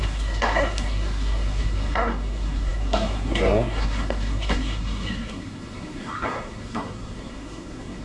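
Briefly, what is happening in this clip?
Fritters frying in hot oil in a nonstick pan: a steady sizzle.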